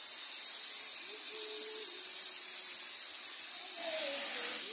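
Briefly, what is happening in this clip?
Waterfall rushing with a steady high hiss.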